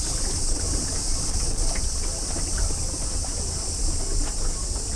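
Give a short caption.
Wind rumbling and buffeting on the microphone, with a steady high-pitched insect chorus over it.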